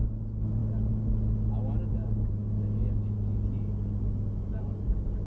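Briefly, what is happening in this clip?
Toyota Supra A90's turbocharged 3.0-litre inline-six running at low revs as the car rolls slowly, heard from inside the cabin.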